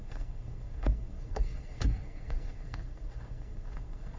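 Sports trading cards being thumbed through one at a time, each card slid off the stack with a light tick or snap, roughly twice a second at an uneven pace.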